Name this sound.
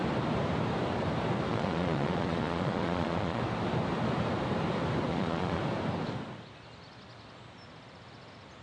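rushing water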